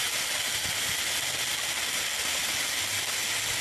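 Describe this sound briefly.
Sauce-coated whole frogs sizzling and crackling as they fry on a hot stone, with an odd louder pop.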